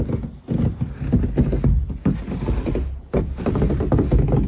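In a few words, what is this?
wind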